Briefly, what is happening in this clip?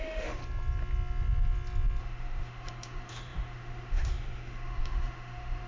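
Pressure washer spraying foam through a foam cannon.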